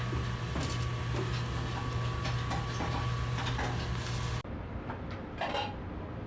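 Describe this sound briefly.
Kitchen clatter: light clicks and knocks of utensils and containers being handled over a steady low hum.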